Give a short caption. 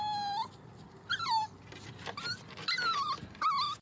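A dog whimpering in four drawn-out, falling whines.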